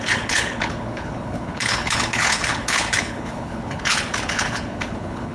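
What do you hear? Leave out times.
Runs of quick, light metallic clicks and rattles, in several bursts, from metal brackets and bolt hardware being fitted and tightened on a truck-deck rail.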